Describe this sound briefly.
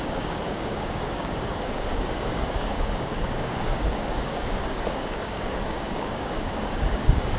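River water rushing steadily, with gusty wind buffeting the microphone.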